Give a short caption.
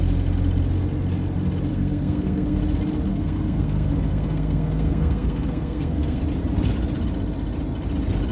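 Dennis Dart single-deck bus's diesel engine heard from inside the saloon, running under load as the bus drives, its note rising and falling with changes of speed.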